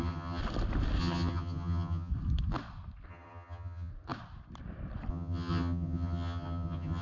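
Footsteps brushing through dry cattails and grass over patchy snow. The walking pauses about two and a half seconds in, and there are two sharp clicks, one about two and a half seconds in and one about four seconds in.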